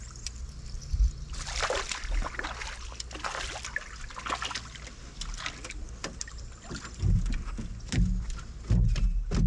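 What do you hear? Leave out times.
Knocking, thumping and rustling as fishing gear is handled in a small fishing boat, in several bouts.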